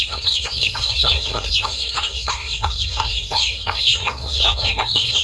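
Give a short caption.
A brood of young chicks peeping.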